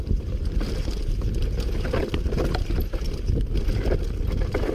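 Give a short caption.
Mountain bike riding fast down a rough dirt and rock trail: a steady rumble of wind and tyre noise on the camera microphone, with constant rattling and knocks from the bike over the bumps.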